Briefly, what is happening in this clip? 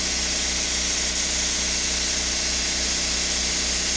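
Air compressor running steadily with an even low chugging pulse, under the continuous hiss of a paint spray gun laying on clear coat.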